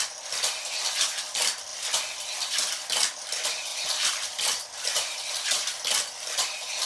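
Die-cast Hot Wheels toy cars clinking and rattling on a plastic loop track, an even clatter of about two clicks a second.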